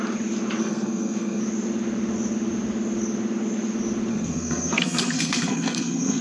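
Electric trolling motor humming steadily as the boat holds against the current; its hum drops in pitch about four and a half seconds in as the motor speed changes. A scatter of light clicks and ticks joins it for a couple of seconds after that.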